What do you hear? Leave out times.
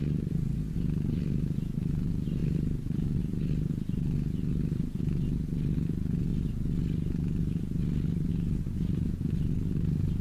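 A domestic cat purring steadily, the low purr swelling and easing in an even rhythm with its breathing.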